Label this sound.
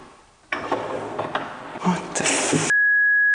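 bin mechanism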